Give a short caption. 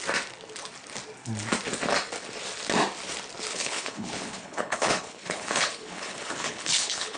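A taped-up padded bubble mailer being handled and pulled open by hand: irregular crinkling and crackling of paper, tape and bubble wrap.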